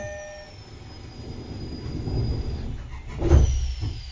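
Inside a Shinano Railway SR1 series electric train as it starts away: a thump as the doors shut while the last notes of the door chime fade, then a high whine from the traction equipment gliding down in pitch over a building rumble. A loud thump about three and a half seconds in, and a second high whine that also falls in pitch.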